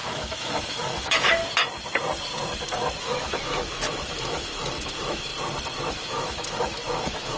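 Wood fire burning in a vertical steam boiler's firebox: a steady hiss with scattered small crackles throughout. A quick cluster of loud sharp snaps comes about a second in.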